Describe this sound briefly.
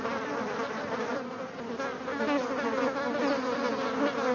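A swarm of wasps buzzing: a dense, steady, wavering drone.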